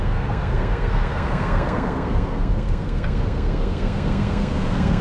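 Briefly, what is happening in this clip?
Road traffic heard from a bicycle riding along a city street: cars and motorbikes passing, swelling and fading a few times over a steady low rumble.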